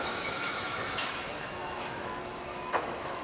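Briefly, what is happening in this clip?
Steady rail-type mechanical noise with thin high metallic squeals running through it, like a train's wheels.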